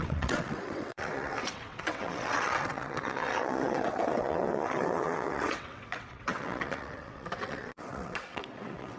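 Skateboard wheels rolling on concrete, broken by sharp clacks of boards popping and landing, over several short clips that cut abruptly from one to the next.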